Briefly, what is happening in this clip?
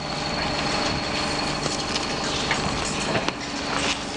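Steady rushing hiss of steam and hot water escaping from a burst district-heating main, with scattered knocks and crunches.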